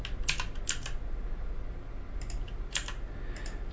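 Computer keyboard and mouse clicks: a handful of light, irregularly spaced clicks over a faint low hum, made while editing on the computer.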